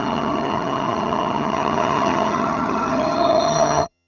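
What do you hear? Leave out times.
New York City subway train running along a station platform: a steady rail rumble with high ringing tones from the wheels that swell and fade several times.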